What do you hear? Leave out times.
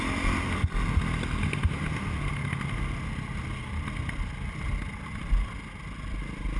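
Dirt bike engine heard from a camera on the bike, revving up and down through the gears as it races across a grass track.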